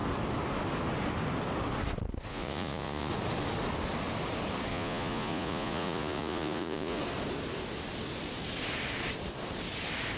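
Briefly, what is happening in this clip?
Loud, steady rush of freefall wind buffeting the microphone during a wingsuit flight.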